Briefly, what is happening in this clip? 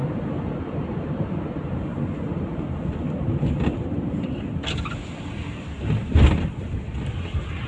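Steady road and engine noise inside a moving Suzuki car's cabin. A few sharp knocks cut through it.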